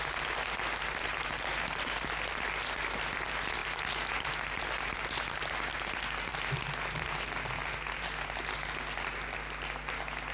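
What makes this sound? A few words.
applause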